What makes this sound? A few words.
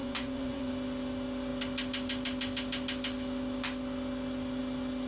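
planer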